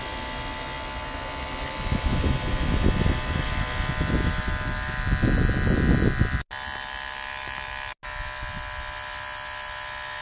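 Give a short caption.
Hatteker cordless electric hair clippers buzzing steadily while cutting short grey hair close to the scalp.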